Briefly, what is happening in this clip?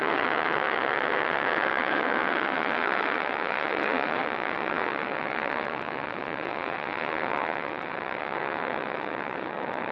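Jet airliner's engines passing close by on landing: loud, steady engine noise with a high whine that slowly drops in pitch.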